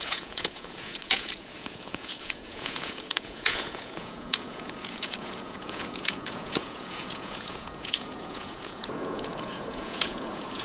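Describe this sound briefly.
Dry dead branches and twigs snapping as they are broken off by hand: a series of sharp cracks at irregular intervals.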